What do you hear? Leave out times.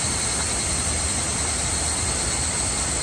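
Steady forest ambience: an even, unbroken hiss with a faint, high, steady insect drone running through it.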